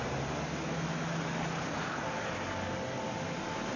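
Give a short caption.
Steady rushing of a cascade: white water pouring over boulders, an even wash of noise at constant loudness.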